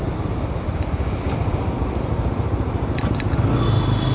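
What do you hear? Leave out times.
TVS Raider 125's single-cylinder engine running steadily as the motorcycle rides, with a low rumble of engine, wind and road noise on the helmet-mounted mic.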